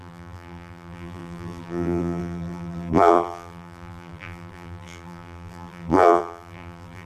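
Brindle pit bull giving a low growl that runs straight into one deep bark, then a second deep bark about three seconds later.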